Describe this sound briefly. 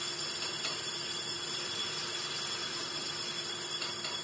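Metal lathe running with a cast-iron brake disc in its chuck, a steady machine whine.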